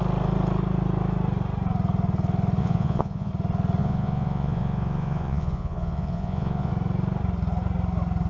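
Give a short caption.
Motorcycle engine running steadily while riding, its pitch shifting now and then with the throttle.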